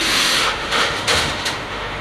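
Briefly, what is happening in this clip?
Kitchen handling sounds: a stainless steel frying pan and utensils clinking, knocking and scraping as the pan is slid onto an oven rack and set down, scattered short knocks over a low steady hiss.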